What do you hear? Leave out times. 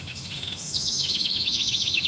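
Nature ambience.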